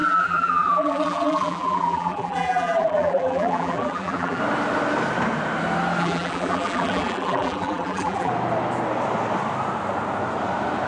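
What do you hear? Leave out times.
Los Angeles Fire Department fire engine's siren wailing as the engine responds.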